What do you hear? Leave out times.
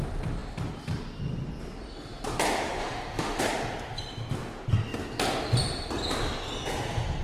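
Squash rally.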